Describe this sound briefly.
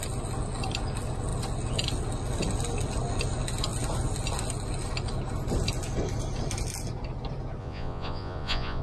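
Spanner working the mounting bolts of a water-tanker pump: irregular metal clicks and clinks of the tool on the bolts.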